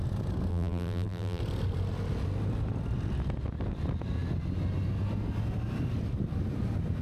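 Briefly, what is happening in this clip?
A 2018 Yamaha FJR1300's inline-four engine running at road speed, with heavy wind noise on the microphone.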